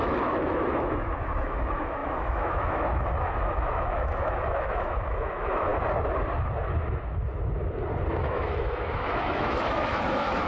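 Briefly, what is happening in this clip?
Loud, continuous roar of a twin-engine Sukhoi Flanker-type fighter jet flying past, swelling and easing as it manoeuvres.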